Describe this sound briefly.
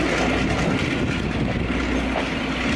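Diesel locomotive hauling coaches away.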